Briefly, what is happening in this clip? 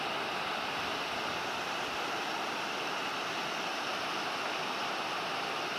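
River water pouring over a low weir: a steady, unbroken rushing.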